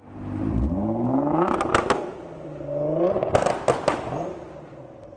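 Tuned Nissan GT-R's twin-turbo V6 revving up twice, each rev ending in a quick run of three sharp exhaust pops and bangs (backfire) as the throttle closes; the engine sound fades near the end as the car pulls away.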